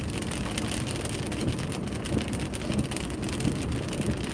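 Steady road and engine noise inside a moving car's cabin, with light rain pattering on the windshield.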